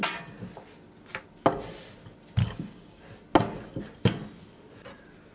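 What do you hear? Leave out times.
Wooden rolling pin rolling out soft yeast dough on a silicone mat.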